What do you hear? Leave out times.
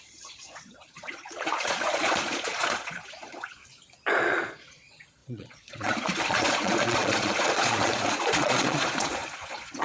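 A mass of catfish thrashing and splashing in shallow water at the surface as they feed on crackers.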